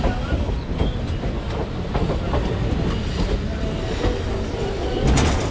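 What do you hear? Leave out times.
Indian Railways sleeper coach running on the track, its wheels rumbling steadily and clicking over rail joints, heard at an open window with a rush of passing air.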